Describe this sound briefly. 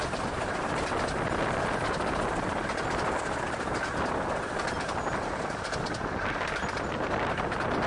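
Steady wind noise buffeting the microphone out of the window of a moving 15-inch-gauge miniature railway carriage, over the train's running noise on the track.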